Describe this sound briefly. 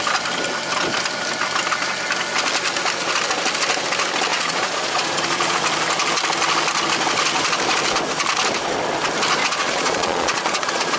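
Tractor engine running steadily with a Kobashi GAIA XRS751 levee coater working the paddy levee, its rotor churning soil.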